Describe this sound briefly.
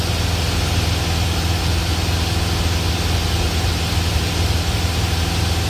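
Single-engine Cessna's piston engine and propeller droning steadily in cruise, heard inside the cockpit, with a constant hiss of rushing air.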